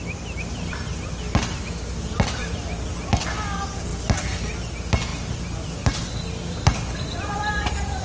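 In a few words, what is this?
basketball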